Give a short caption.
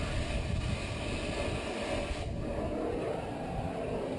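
Cutting torch hissing steadily as it slices the rivet heads off a steel truck frame.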